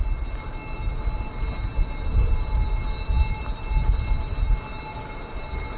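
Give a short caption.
Running bus heard from on board: an uneven low rumble of the moving vehicle, with a steady high-pitched whine of several fixed tones over it.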